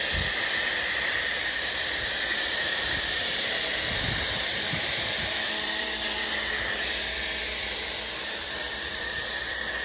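Pressure washer foam cannon spraying thick snow foam onto a car's body panels, a steady hiss of spray.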